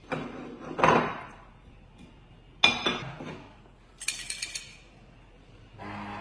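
A porcelain bowl and plate clink as they are handled, then the coin tokens inside rattle in a quick run of about five clicks as the covered plate is shaken for xóc đĩa. Near the end a steady low electric buzz starts: the mat's vibration unit signalling the throw.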